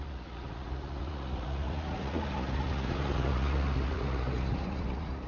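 Zetor tractor's diesel engine running at a steady speed as the tractor drives past, getting louder to a peak about two and a half to three and a half seconds in and then easing off.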